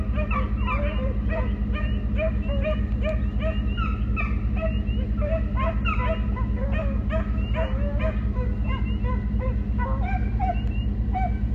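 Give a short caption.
A pack of hounds baying in many overlapping voices as they run a coyote's trail, over a steady low hum.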